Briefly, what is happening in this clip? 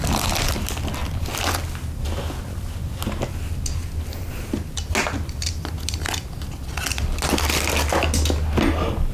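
Plastic packaging crinkling and crackling as hands open and handle it, in an irregular run of rustles with a few sharper snaps.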